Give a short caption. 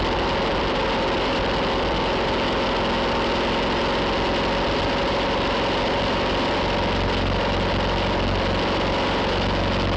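Motorcycle engine running at a steady highway cruise, its note holding even, under loud wind rush on the microphone.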